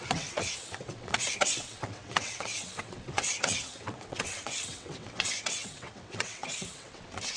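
Quick, irregular slaps and snaps of blocks and strikes between two karateka sparring at close range, with rustling of their cotton gi.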